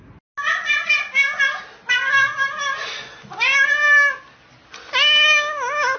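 Cat meowing loudly over and over: first short, choppy meows, then longer drawn-out ones, the last one long and wavering in pitch.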